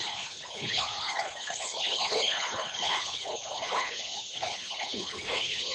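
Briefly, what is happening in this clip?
Many birds calling and chirping together in a steady background chorus, with no single call standing out.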